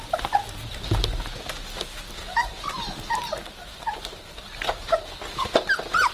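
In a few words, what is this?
puppy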